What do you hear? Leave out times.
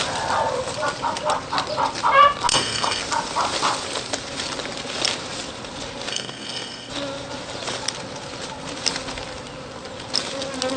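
Chickens clucking in short repeated runs, with four sharp snips of scissors cutting lime stems standing out as the loudest sounds.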